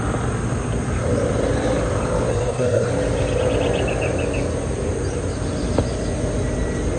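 Outdoor ambience over a steady low rumble, with a short, rapid, high insect trill about three seconds in.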